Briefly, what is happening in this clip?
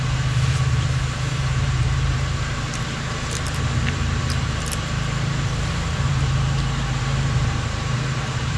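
A steady low mechanical hum with a faint high whine, from a running machine. Over it come a few light clicks as a cable end cap is crimped onto a brake cable with pliers.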